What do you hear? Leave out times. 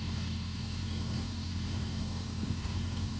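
Honda CB400F 400 Four's inline four-cylinder engine idling steadily through its four-into-one exhaust.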